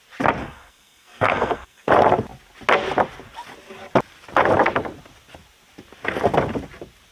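Long sawn wooden boards being dropped and stacked on a wooden plank deck: about seven loud knocks and clatters of wood on wood, spread over several seconds.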